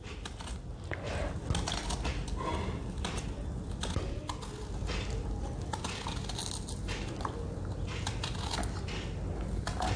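Raw green banana being cut into rounds over a steel bowl of water: scattered faint clicks and scrapes of the blade and of slices falling against the bowl.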